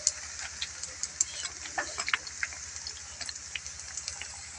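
A ladle stirring fried pakoras into yogurt kadhi in a steel pot, with scattered light clicks of the ladle against the pot, over a steady hiss of pakoras frying in hot oil.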